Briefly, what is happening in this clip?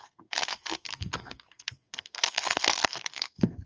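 Cellophane wrapper of a cello pack of football trading cards crinkling and tearing as it is handled and opened. It comes in irregular bursts that grow louder and denser, ending in a long continuous rip and crinkle.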